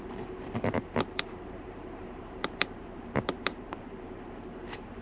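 Sharp clicks of the push buttons on an EVC throttle controller being pressed, in a few quick groups, over the steady hum of a 2021 Jeep Wrangler idling.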